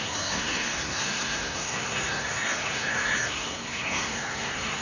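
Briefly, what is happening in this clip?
Small birds chirping repeatedly over a steady hiss.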